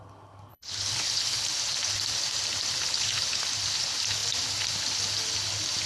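Potato french fries frying in hot oil: a steady sizzling hiss with scattered small pops and crackles. It starts abruptly about half a second in and cuts off just before the end.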